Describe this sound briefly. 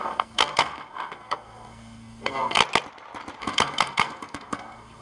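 Paintball markers firing rapid strings of shots in several bursts.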